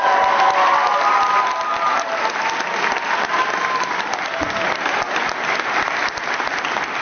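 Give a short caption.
Audience applause in an auditorium.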